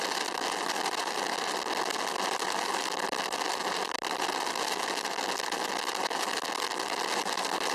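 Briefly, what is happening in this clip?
Autogyro in flight: a steady engine drone mixed with the rush of airflow, unchanging throughout.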